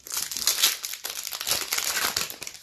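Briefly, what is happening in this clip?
Foil wrapper of a Topps Pro Debut baseball card pack crinkling as it is handled and torn open.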